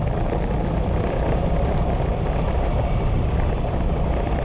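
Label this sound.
motorbike ride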